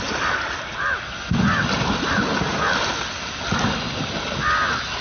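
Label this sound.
crow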